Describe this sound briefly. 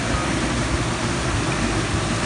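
Water jets of a ball-launcher fountain exhibit rushing and splashing steadily into a shallow pool.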